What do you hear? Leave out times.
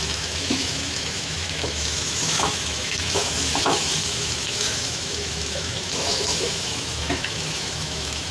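Halved boiled eggs and onion masala sizzling in oil in a non-stick kadai, with a wooden spatula scraping and tapping the pan as the eggs are turned over.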